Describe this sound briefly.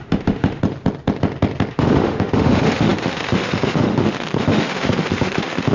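Fireworks.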